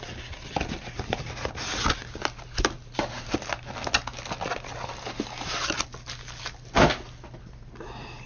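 A cardboard trading-card box of foil-wrapped packs being opened and emptied by hand: rustling, crinkling and tearing of wrapper and cardboard, with a louder knock about seven seconds in.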